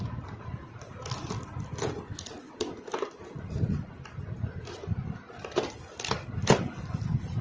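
Cardboard parts box being handled and opened by hand: scattered scrapes and sharp clicks of cardboard, with a cluster of louder cracks about six seconds in.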